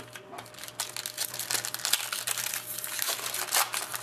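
Foil wrapper of a hockey card pack crinkling as it is opened and handled, starting about a second in and going on steadily in dense irregular crackles.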